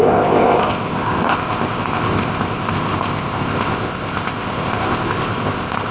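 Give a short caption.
Steady rain, with scattered sharp drips of water falling throughout.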